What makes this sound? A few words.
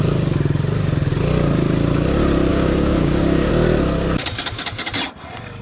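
motorcycle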